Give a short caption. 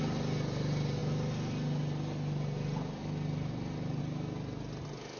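Riding lawn tractor's small engine running steadily as the tractor drives away, growing gradually fainter.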